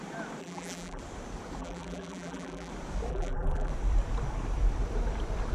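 Running stream water, a steady rushing and rippling of the swollen current. About halfway through, a fluttering low rumble joins in and the sound gets louder.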